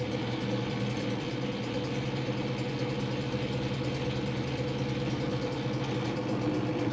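Metal lathe running steadily under power feed on a threading pass, its motor and gear train giving a steady hum with a fixed tone, as the tool takes a light 5-thousandths undercut on the flattened tops of a repaired bolt's threads.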